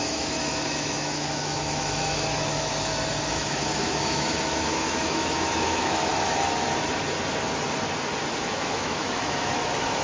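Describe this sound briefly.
JAZON JSP-40x80 surface grinder under power, its motors and pumps running with a steady hum and a constant low drone.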